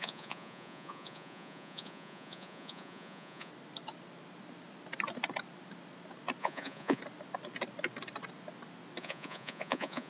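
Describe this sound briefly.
Typing on a computer keyboard in irregular runs of keystrokes, mixed with mouse clicks, as team names are entered into an online list randomizer.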